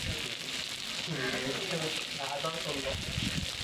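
Fish deep-frying in hot oil, a steady sizzle. People talk over it for a couple of seconds in the middle.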